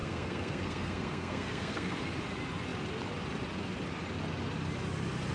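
Steady road traffic noise with a vehicle engine running; its low hum grows more distinct in the second half.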